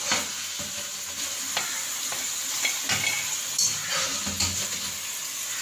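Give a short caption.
Hot ghee sizzling steadily in a frying pan, with scattered sharp clinks of a metal utensil against the pan and plates.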